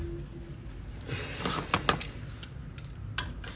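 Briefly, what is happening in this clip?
Channel-lock pliers clinking and scraping against the toilet's metal closet bolts and nuts at the base of the bowl while the nuts are worked off.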